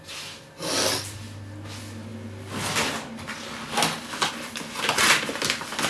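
Clear plastic bag of white rice rustling and crinkling as it is picked up and handled, in a string of uneven rustles.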